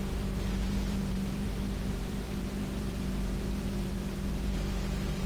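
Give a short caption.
Steady tape hiss with a constant low hum from a VHS tape's audio track, with no programme sound on it.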